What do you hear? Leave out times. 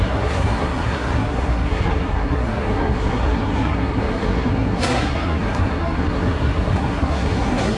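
Aircraft maintenance hangar noise: a steady low machinery rumble with a few sharp metallic clicks and clanks from work on a jet engine.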